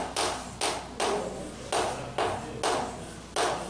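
Chalk on a chalkboard: a series of sharp taps and short scratches, about two a second, as a stick of chalk writes Korean letters stroke by stroke.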